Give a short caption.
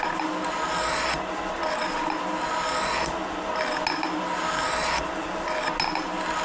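Gould & Eberhardt metal shaper running and cutting steel, its ram going back and forth.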